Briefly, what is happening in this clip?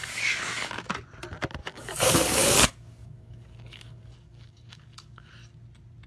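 Forceful breaths blown into a small rubber water balloon: one long puff, a few short broken ones.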